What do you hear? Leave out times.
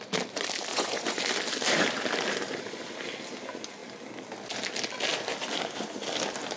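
Plastic freezer bags crinkling and rustling in irregular bursts as frozen diced onions and peppers are shaken out of them into a pan.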